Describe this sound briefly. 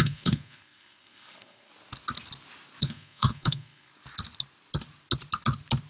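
Computer keyboard typing.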